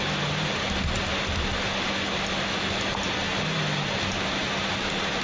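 Steady background hiss and low hum, with a few faint clicks from a computer keyboard and mouse as a search keyword is typed and items are clicked.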